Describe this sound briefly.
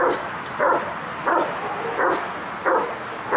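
Rottweiler barking at a helper in a protection blind, the hold-and-bark stage of IPO protection work.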